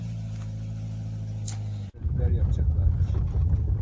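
A steady low engine hum for about two seconds. It cuts off suddenly, and a louder, rougher rumble follows: a car engine and its tyres on a dirt road, heard from inside the cabin.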